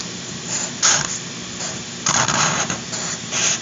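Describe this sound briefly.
Felt tip of a Sharpie permanent marker scratching across paper as building outlines are drawn, in short strokes.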